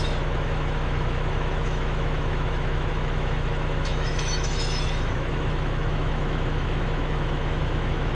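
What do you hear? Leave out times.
Semi truck's diesel engine idling, a steady unchanging hum, with a few faint clinks.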